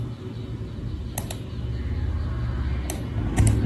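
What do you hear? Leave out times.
Scattered clicks of a computer mouse and keyboard, about a dozen, several in quick pairs, over a low steady hum.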